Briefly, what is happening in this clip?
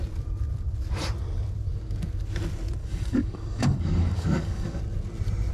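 Hands rustling straw and rabbit fur in a wooden nest box.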